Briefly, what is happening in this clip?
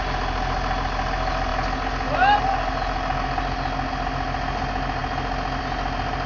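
John Deere 7505 tractor's diesel engine running steadily.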